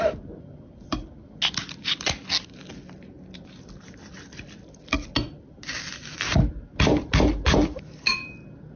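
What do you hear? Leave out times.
Close-up food-preparation sounds: a knife cutting raw seafood on a plastic cutting board, with handling of lobster and crisp vegetables.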